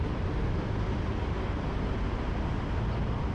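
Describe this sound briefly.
Steady road-traffic noise from a multi-lane street, with a deep rumble throughout.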